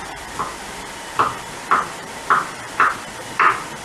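Kitchen knife chopping cheese into cubes on a wooden cutting board: about six sharp knocks of the blade on the board, roughly two a second, the first faint.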